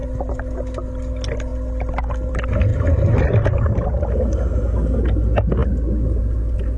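Underwater sound picked up by a diver's camera: a steady low mechanical hum carried through the water, with scattered clicks. About halfway through comes a louder rush of scuba exhaust bubbles from a diver's regulator.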